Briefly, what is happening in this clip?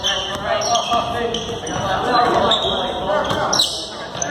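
Basketball being dribbled on a hardwood gym floor during play, the bounces echoing in a large gym, with indistinct voices of players and spectators.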